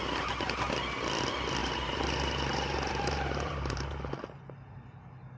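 RC rock crawler's electric motor and geared drivetrain running hard under load as the truck climbs, with tyres scrabbling and grinding on rock. The noise stops abruptly about four and a half seconds in.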